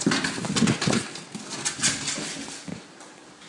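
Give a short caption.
A cat scrambling after a moth on a hard bathroom floor: irregular scuffles, taps and knocks, mixed with the rustle of a handheld phone.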